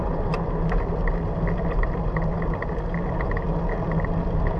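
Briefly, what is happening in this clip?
Bicycle riding as heard from a handlebar-mounted action camera: tyres rolling over a gravel path, with a steady rumble, wind on the camera and a fast, continuous rattling of the bike and mount.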